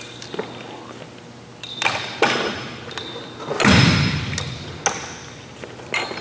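Metal volleyball net pole knocking and clanking as it is handled and set upright in its floor sleeve, a few sharp knocks with the loudest thud about four seconds in ringing out in the gym's echo.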